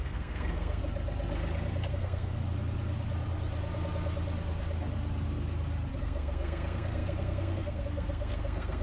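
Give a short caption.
UTB Universal 445 tractor's four-cylinder diesel engine running as the tractor is driven, heard from the cab; it runs nicely.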